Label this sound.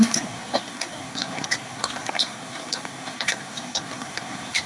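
rubber bands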